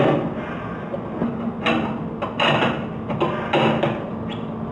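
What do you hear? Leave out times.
Parts of a GEA Hilge CONTRA Bloc multistage pump being fitted by hand: a cover disc and a metal end plate clicking and knocking as they are pushed onto the stainless-steel stage casings. Six or so sharp knocks.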